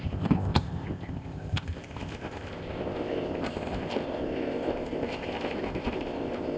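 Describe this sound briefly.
Mountain bike rolling fast over a dirt trail: a continuous rough rumble of knobby tyres on dirt and the frame rattling, with sharp clicks and knocks from bumps.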